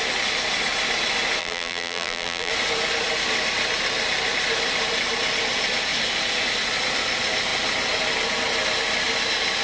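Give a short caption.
Large band sawmill running steadily as its blade cuts lengthwise through a teak log, a constant rasping whine.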